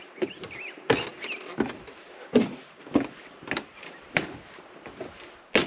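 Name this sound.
footsteps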